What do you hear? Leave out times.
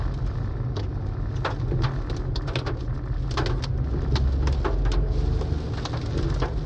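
Rain hitting a car's windshield and roof, heard from inside the moving car: many irregular sharp drop hits over a steady low rumble of road noise.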